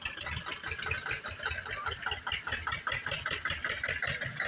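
Tractor's diesel engine running with an even, rhythmic beat as it pulls a trailer loaded with sugarcane.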